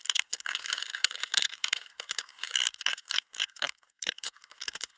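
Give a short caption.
Wooden tongue-and-groove ceiling boards being fitted and fastened.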